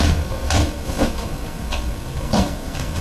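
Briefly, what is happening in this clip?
Cardboard shipping box being opened by hand: scattered knocks and clicks as the packing tape is cut and picked at.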